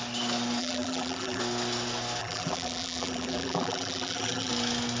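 Electric garage door opener running as the door goes up: a steady motor hum with mechanical running noise, and a couple of short clicks partway through.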